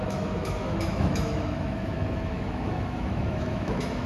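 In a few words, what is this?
factory machinery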